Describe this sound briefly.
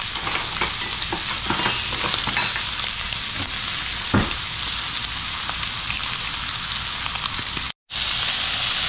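Fish fillets sizzling steadily as they fry in butter in a cast iron skillet, with a spatula clicking and knocking against the pan now and then.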